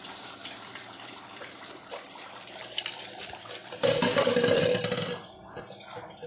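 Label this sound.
spice jar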